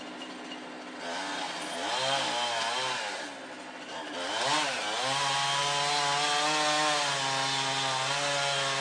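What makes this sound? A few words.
chainsaw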